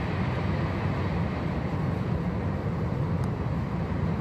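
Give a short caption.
OUIGO TGV high-speed train running steadily, a continuous low rumble heard from inside the passenger car.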